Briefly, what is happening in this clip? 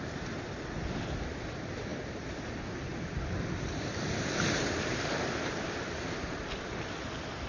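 Sea waves washing in over and around shoreline rocks, a continuous rushing wash that swells with each surge.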